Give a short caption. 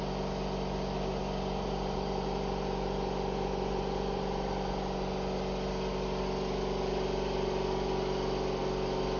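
Velcro punching and cutting machine working.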